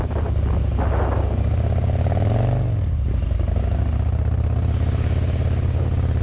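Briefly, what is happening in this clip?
Harley-Davidson touring motorcycles' V-twin engines running at low speed, the rumble wavering as the throttle opens and closes, with brief swells of louder noise several times.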